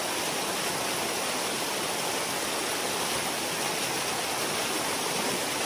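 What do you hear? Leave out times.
Water rushing steadily through a breach in a beaver dam, the pond behind draining through the gap in a churning white-water torrent.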